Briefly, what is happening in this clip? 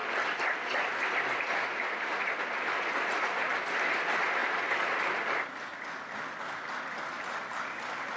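Sustained applause from a chamber full of people, many hands clapping at once.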